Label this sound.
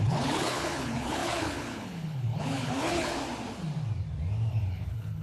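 motorcycle engine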